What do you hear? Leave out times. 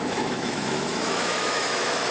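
Wood-Mizer portable band sawmill running: its engine idles.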